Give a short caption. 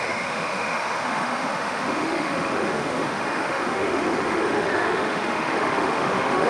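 Airbus A319 jet airliner on final landing approach, the steady roar of its twin jet engines growing gradually louder as it comes closer.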